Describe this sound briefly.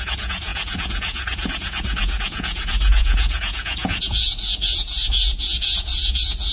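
Hand wet-sanding of a metal press frame, abrasive paper rubbed back and forth in quick scratchy strokes to smooth the hardened metal filler.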